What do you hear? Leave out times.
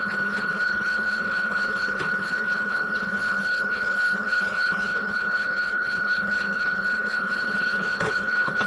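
Sliding panel table saw running steadily with its dust extraction while a veneered chipboard panel is fed through the blade.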